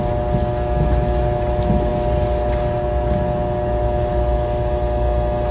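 Steady hum made of several even tones over a low rumble, with a few faint taps scattered through it.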